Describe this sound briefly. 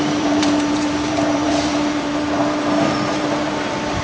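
Stator recycling press running steadily.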